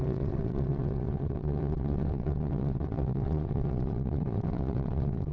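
Kawasaki ZX-10R inline-four sportbike engine held at high revs in a top-speed run at about 150–160 mph, its steady tone sagging slightly in pitch, under heavy wind buffeting on the microphone. The sound cuts out briefly near the end.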